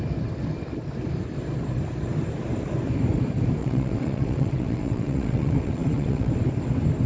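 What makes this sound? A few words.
boat engine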